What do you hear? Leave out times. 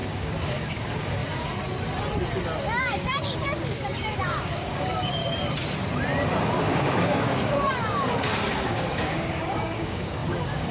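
Theme-park ambience: a steady low machinery hum under scattered voices of the crowd and children.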